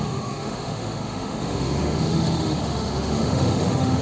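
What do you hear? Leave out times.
LiuGong 856 wheel loader's diesel engine working through a load cycle.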